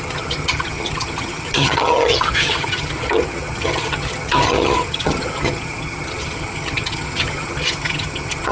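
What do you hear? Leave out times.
Wooden spoon stirring chunks of meat and onion through beef stock in a large metal stockpot: wet sloshing with occasional knocks and scrapes of the spoon against the pot.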